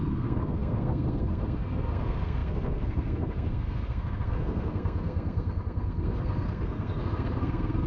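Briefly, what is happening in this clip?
Royal Enfield Classic 350's single-cylinder engine running steadily under way as the motorcycle is ridden, with wind noise on the microphone.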